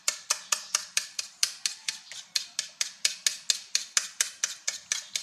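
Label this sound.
fork whisking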